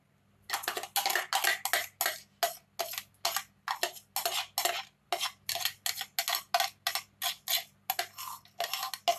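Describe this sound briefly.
A metal spoon clinking and scraping against a glass cup and a non-stick kadai as tomato puree is scooped into the pan.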